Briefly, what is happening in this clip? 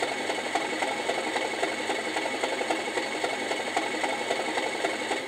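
Accurascale Class 37 model's DCC sound decoder playing a Class 37 diesel engine sound through its small onboard speaker as the model rolls to a stand, a steady engine note with a fast clattering texture.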